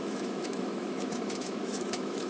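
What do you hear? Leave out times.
Hard-boiled egg being peeled by hand: scattered small clicks and crackles of eggshell coming away, over a steady background hum.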